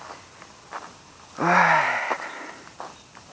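A man's short exclamation "oy" with a falling pitch, about one and a half seconds in, amid a few faint footsteps crunching on brick and concrete rubble.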